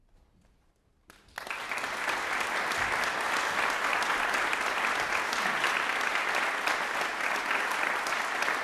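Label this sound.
audience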